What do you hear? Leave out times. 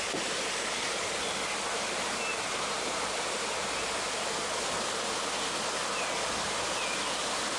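Steady, even hiss with no distinct events, with a rushing, water-like quality.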